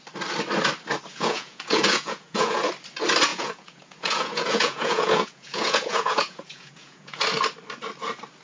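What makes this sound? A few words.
ice chipping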